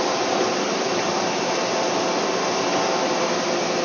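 Steady, even fan-like noise with a faint hum, from running machinery in a machine shop.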